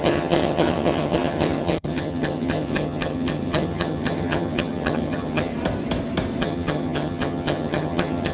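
Power hammer striking hot pattern-welded steel in a rapid, steady rhythm of about four or five blows a second. A steady hum comes in near the end.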